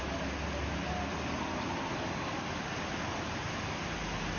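Heavy rain falling in a steady, dense hiss, mixed with traffic on the flooded road. A low rumble fades early on and comes back about four seconds in.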